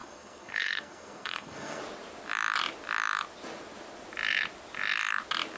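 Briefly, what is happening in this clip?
Frogs croaking.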